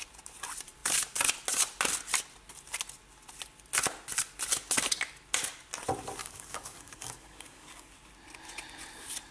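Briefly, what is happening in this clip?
A deck of large oracle cards shuffled by hand, with quick runs of cards slapping and flicking against each other.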